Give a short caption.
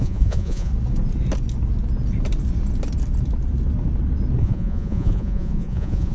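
Engine of an older four-wheel drive running steadily, heard from inside the cab on a rough dirt track, with frequent short clinks and rattles as the vehicle bounces along.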